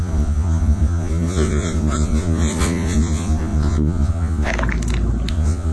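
Ladle moving through thick chicken corn soup in an aluminium pot: faint scrapes and soft sticky clicks over a steady low hum, with one dull knock about three and a half seconds in.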